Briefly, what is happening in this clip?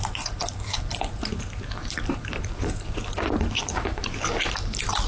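Close-miked biting and chewing of chocolate brownie: an irregular run of soft, moist mouth clicks and smacks.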